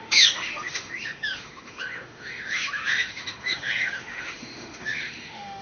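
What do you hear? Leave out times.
A colony of cockatiels calling, with short chirps and squawks coming irregularly, one bird after another.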